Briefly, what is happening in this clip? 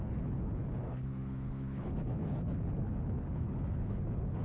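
CFMoto Papio's small single-cylinder engine running under way.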